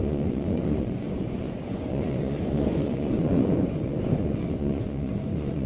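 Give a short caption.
Wind buffeting the microphone of a chest-mounted action camera on a moving bicycle: a steady low rumble that swells and eases with the rider's speed and the breeze.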